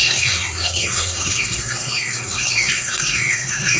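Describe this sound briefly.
Birds chirping outdoors.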